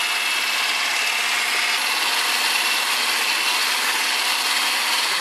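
Electric mixer with a whisk attachment running steadily as it beats cake batter in a ceramic bowl, the motor winding down and stopping near the end.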